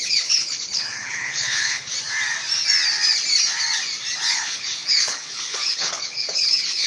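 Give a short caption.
A flock of crows calling harshly and without pause while mobbing a perched owl, with many rapid, high-pitched calls running through the whole time.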